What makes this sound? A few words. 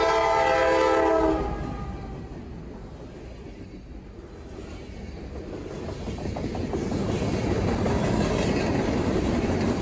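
train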